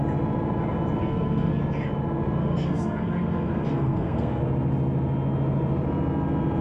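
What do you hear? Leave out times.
A Solaris Urbino 12 III city bus heard from inside the cabin. Its DAF PR183 S1 diesel and ZF 6HP-504 six-speed automatic gearbox run under way, and the uploader calls the gearbox wrecked.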